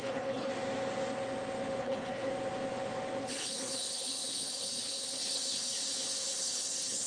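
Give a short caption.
Clausing metal lathe running steadily while its cutting tool takes a facing pass across a brass bearing flange.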